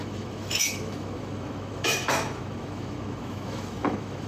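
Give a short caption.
Dishes and kitchenware clinking and knocking as they are handled and put away in a kitchen cupboard.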